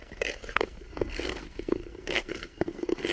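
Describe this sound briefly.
Ice skate blades scraping and crunching on frozen lake ice, stroke after stroke, as a skater glides along.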